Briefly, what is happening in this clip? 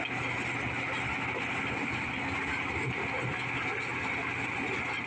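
Mobile corn sheller running steadily under load, a continuous machine drone of engine and threshing drum while cobs are fed in and shelled kernels stream out of the chutes.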